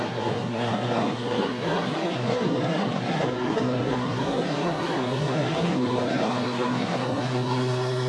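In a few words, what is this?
tractor engine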